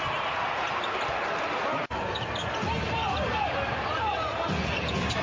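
Basketball arena crowd noise during live NBA play, a steady din of many voices with game sounds on the court. The sound drops out for an instant just over one and a half seconds in, where the footage cuts between plays.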